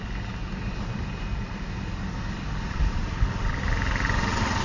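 Low outdoor rumble, with a distant engine's whine that grows from about three and a half seconds in.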